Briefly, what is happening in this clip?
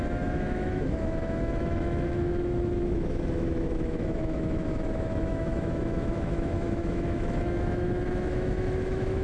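Sport bike engine running at high revs while riding.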